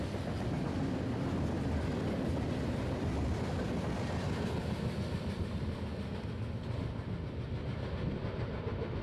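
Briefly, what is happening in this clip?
Freight train of covered hopper cars passing close by at speed.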